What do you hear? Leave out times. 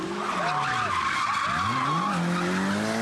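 Toyota AE86 Corolla coupe drifting.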